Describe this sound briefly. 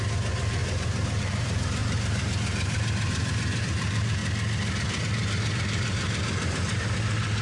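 Freight train's diesel locomotive horn sounding several tones at once.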